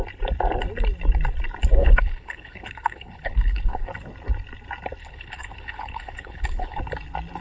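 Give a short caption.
Underwater sound picked up by an action camera held below the sea surface: muffled water sloshing and irregular low thumps as the swimmer moves the camera, with scattered small clicks and a faint steady hum.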